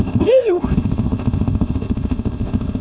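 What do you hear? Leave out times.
Dirt bike engine running steadily at low trail speed, heard from on the bike being ridden.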